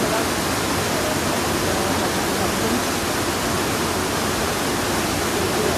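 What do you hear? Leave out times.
Waterfall pouring into a rock pool: a steady rushing of falling water, with a few faint voices of people in the water.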